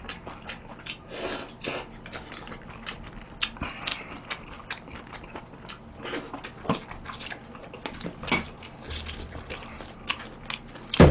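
A man eating jjamppong noodles close to the microphone: slurping and chewing with many wet smacks and clicks. Near the end, a loud knock as a bowl is set down on the table.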